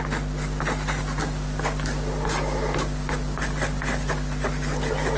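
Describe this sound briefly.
Knitting needle tip tapping and scratching on wet watercolour paper in quick, irregular little ticks as it drags paint out into fine strokes, over a steady low electrical hum.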